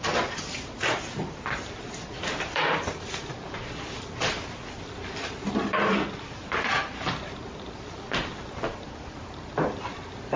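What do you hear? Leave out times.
Scattered knocks, taps and clatter of household objects being handled and set down.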